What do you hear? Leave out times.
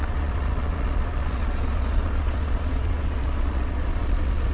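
Tractor diesel engine idling steadily, warming up its engine oil before an oil change.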